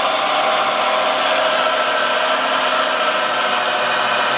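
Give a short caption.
RC model Liebherr 956 excavator's hydraulic system running, a steady whine, as the boom lifts the grapple.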